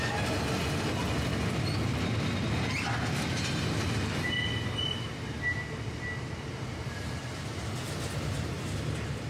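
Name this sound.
freight train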